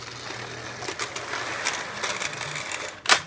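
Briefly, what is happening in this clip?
HO scale model train running close by on its track: a rattling clatter of wheels with a low motor hum, starting suddenly.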